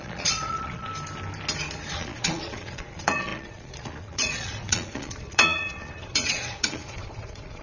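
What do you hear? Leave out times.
Metal spatula clinking and scraping against a steel kadai while stirring raw mango pieces boiling in water: a string of sharp knocks, some ringing briefly, over steady low bubbling.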